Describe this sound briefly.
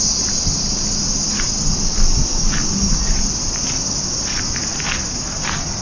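A steady, high chorus of summer cicadas.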